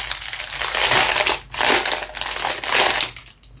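Plastic packaging crinkling in bursts as it is handled, around a roll of tulle ribbon, loudest just before halfway and stopping shortly before the end.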